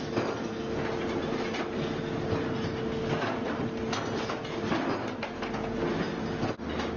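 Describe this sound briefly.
Log yard machinery running: a timber lorry's hydraulic loader crane unloads logs onto the sorting-line conveyor.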